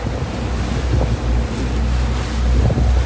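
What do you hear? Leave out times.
Wind buffeting the microphone in a steady low rumble, with a few louder gusts, over choppy water splashing against a small moving boat.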